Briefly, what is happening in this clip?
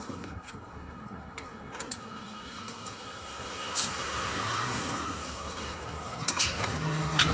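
Road traffic passing a roadside tyre shop.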